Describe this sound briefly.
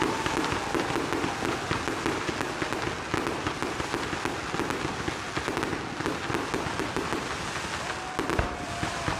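Fireworks display: a rapid, continuous crackle of bursting shells and crackling stars.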